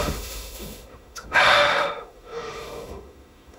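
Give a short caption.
A man breathing heavily and sighing against the burn of a Carolina Reaper chip in his mouth.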